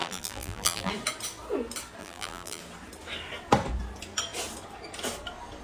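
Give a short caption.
Tableware clinking and knocking as people eat.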